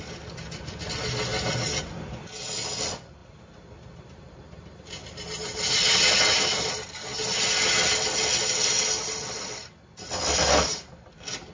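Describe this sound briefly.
A turning tool cutting inside a red cedar vase blank spinning on a wood lathe, hollowing out its interior: a rasping, hissing scrape as shavings come off. It comes in several cuts.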